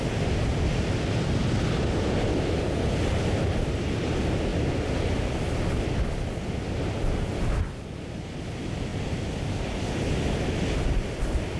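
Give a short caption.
Storm wind buffeting the microphone over the rush of rough sea.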